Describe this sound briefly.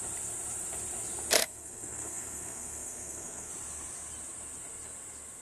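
Steady high-pitched drone of summer insects in the forest.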